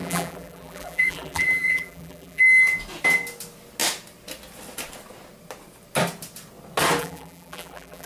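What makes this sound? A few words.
microwave oven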